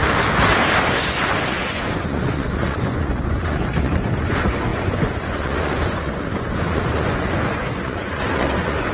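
Strong storm wind buffeting the microphone: a loud, uneven rushing rumble.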